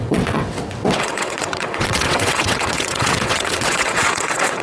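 Plastic bags and wrappers crinkling and rustling as hands unpack food on a table, a dense run of crackles from about two seconds in, after a couple of short rustles near the start.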